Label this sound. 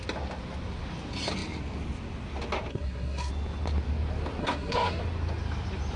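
traffic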